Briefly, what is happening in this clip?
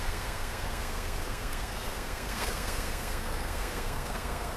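Wind rumbling on the microphone over water lapping against a small open boat, steady throughout, with a couple of light clicks.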